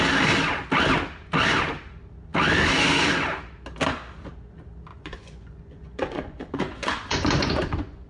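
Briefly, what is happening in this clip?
Food processor with an S blade pulsing kale leaves: short runs of the motor and chopping blade, one after another.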